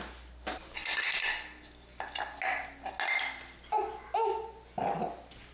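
Toy puzzle pieces clicking and clattering, with a few short vocal sounds from a toddler in between.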